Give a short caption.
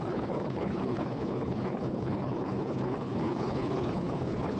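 AgustaWestland AW101 Merlin helicopter in flight, its five-bladed main rotor and turboshaft engines making a steady, even noise.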